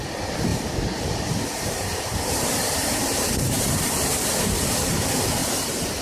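Cyclone-force wind blowing hard through coconut palms and trees, swelling into a stronger gust in the middle, with the wind buffeting the phone's microphone.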